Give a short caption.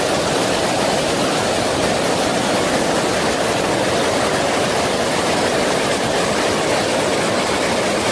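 Steady rushing of a waterfall, white water pouring down over rock.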